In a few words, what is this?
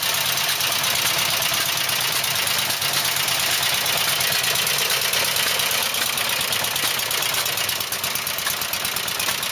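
mower engine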